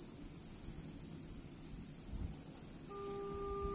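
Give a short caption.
Steady high-pitched insect drone over a low rumble.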